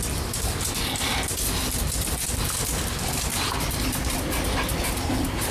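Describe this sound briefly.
Staffordshire Bull Terrier puppy whimpering in a few short squeaks, among many small clicks.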